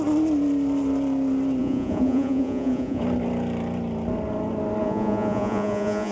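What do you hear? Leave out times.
Engines of off-road race vehicles running at high revs as they pass.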